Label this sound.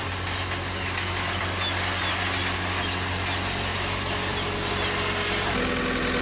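track loader engine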